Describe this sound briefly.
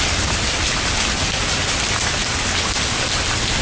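Steady rain falling, with scattered drop ticks.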